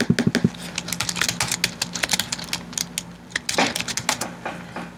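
Typing on a computer keyboard: a quick run of keystrokes, a short pause a little after three seconds in, then a few more.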